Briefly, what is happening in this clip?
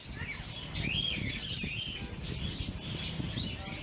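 Many caged small birds chirping and squawking at once, short calls overlapping throughout, over a steady low rumble.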